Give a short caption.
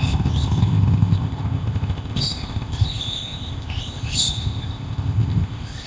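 Yamaha XT250's single-cylinder engine running at low speed, heard from a distance: it eases off as the bike slows to a stop and revs up again as it pulls away in first gear.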